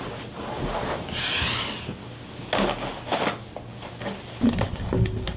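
A crinkly chip bag and a cardboard snack can being handled on a wooden table: a rustle about a second in, then several sharp clicks and crinkles.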